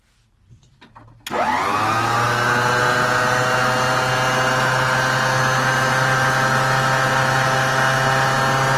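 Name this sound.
stand mixer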